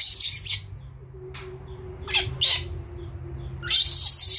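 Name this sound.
monkey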